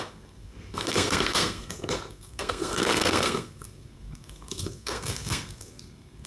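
Plastic snack bag of pretzels crinkling as a hand rummages inside it, in several short, irregular bursts of rustling.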